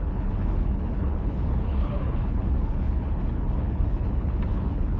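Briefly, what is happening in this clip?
Steady low rumble of road and engine noise from a moving car, heard from inside the cabin.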